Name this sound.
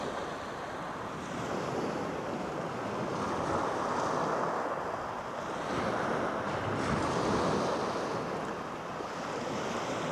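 waves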